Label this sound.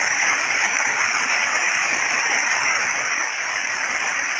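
applause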